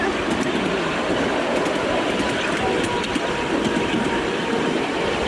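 Miniature railway train running along the track behind a miniature BR Class 37 locomotive, heard from a passenger car: a steady running rumble of the wheels with scattered clicks from the rail joints, and a faint thin squeal near the middle.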